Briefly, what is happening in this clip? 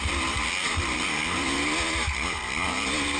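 Dirt bike engine revving up and falling back again and again as the rider works the throttle and shifts on rough, climbing ground. Wind buffets the microphone, and sharp knocks come from the bike jolting over rocks.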